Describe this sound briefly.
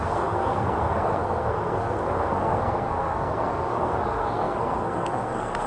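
Steady rush of running stream water.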